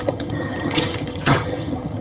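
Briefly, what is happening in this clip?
Paper sheets and packaged sticker sheets being handled, rustling.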